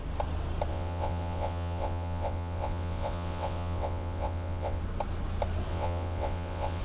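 A car's turn-signal indicator ticking steadily inside the cabin, about three ticks a second, while the car waits to turn left, over a low steady hum.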